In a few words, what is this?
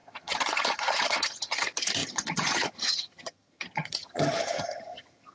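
plastic wrapper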